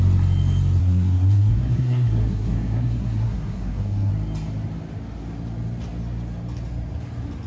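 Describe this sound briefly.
City street traffic.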